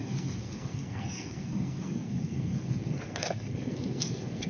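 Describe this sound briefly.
A hiker's footsteps and the rustle of her clothing and backpack, with scattered light clicks over a steady low rush.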